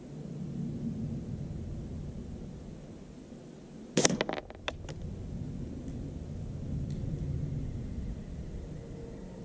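A .177 air rifle pellet striking a small plastic cap set on a stone: one sharp crack about four seconds in, followed within a second by a few quick clicks as the cap is knocked off and clatters away, over a low rumble of wind.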